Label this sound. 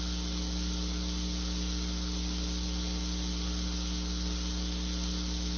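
mains hum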